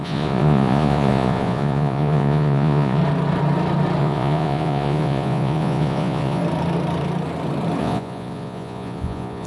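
Motor of a coconut-processing machine running steadily with a constant low hum. It drops to a quieter steady level about eight seconds in.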